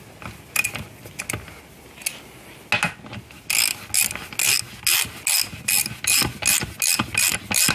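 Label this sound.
ratchet wrench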